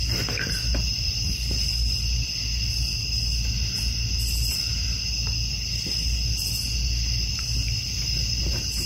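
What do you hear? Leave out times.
Crickets chirping in a steady night chorus, a continuous high-pitched trill at two pitches, with a few faint clicks.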